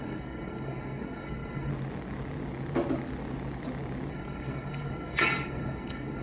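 Kitchen utensils handled over a steady low hum: a soft double knock about two and a half seconds in, then a sharp clink, the loudest sound, near the end.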